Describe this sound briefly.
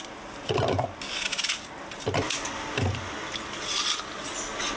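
A kitchen knife scraping and cutting through an apple.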